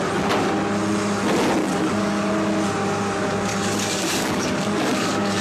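Excavator's diesel engine running steadily under load, its pitch shifting slightly as the hydraulics work, with several short bursts of the bucket scraping and crunching through soil and wrecked car metal.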